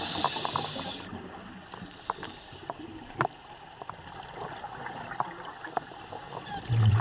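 Underwater sound from a scuba diver's camera: the hiss and gurgle of the diver's regulator and exhaled bubbles, with scattered sharp clicks. A louder low burst comes near the end.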